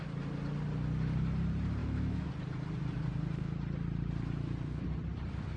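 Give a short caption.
A motor engine running with a steady low hum.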